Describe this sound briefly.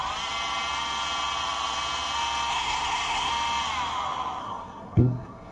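Large brushed DC motor run from a 24 V switching power supply.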